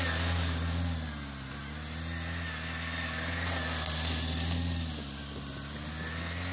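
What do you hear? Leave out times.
Kawasaki ZX636 (Ninja ZX-6R 636) inline-four engine running at low speed through slow, tight turns, its revs rising and falling gently over and over.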